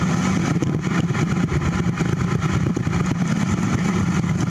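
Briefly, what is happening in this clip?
Steady droning wind and rolling noise picked up by a bicycle-mounted camera riding at about 19 mph, with no change through the stretch.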